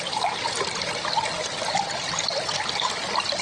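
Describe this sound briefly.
Small mountain stream trickling and gurgling over rocks, dotted with little plinks of water.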